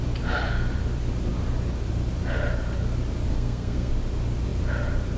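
A woman breathing audibly and slowly, three breaths about two seconds apart, as she breathes through sustained thumb pressure on a tight muscle at the base of her neck. A steady low hum runs underneath.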